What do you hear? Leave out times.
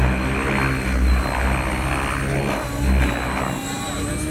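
Electric 700-size RC helicopter (TSA 700 with Spinblade 685 mm main blades) flying 3D freestyle.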